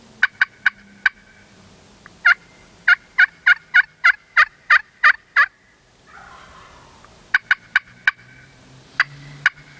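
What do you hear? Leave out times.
Turkey yelping.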